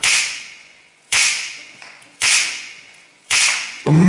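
Four sharp snaps, about a second apart, each dying away over roughly a second.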